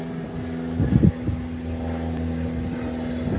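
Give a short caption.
Single-engine propeller plane flying overhead, its engine a steady drone. A few short low buffets of wind on the microphone break in.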